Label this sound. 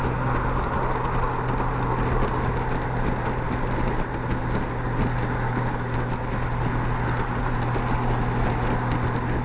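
motorcycle engine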